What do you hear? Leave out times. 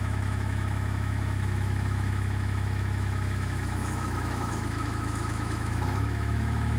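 Thwaites 1.5-tonne hi-swivel dumper's diesel engine running steadily while its hydraulics raise, swivel and tip the skip, its note shifting several times as the load changes.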